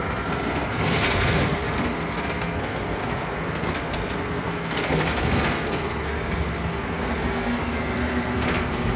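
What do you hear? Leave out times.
Scania Citywide CNG city bus heard from inside the cabin while driving: a steady rumble of engine and road noise with faint, slowly wavering whines and light rattles.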